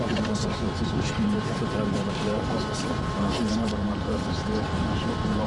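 Indistinct voices of several people talking close by, over a steady outdoor rumble.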